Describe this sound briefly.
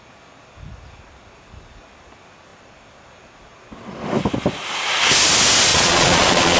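A 54 mm experimental solid rocket motor with titanium-chip sparky propellant, in a regressive grain design, is static-fired.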